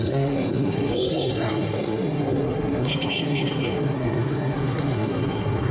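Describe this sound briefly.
Steady city street traffic and engine hum heard on the move through a busy motorbike street.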